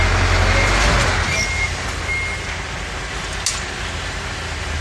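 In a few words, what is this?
reversing alarm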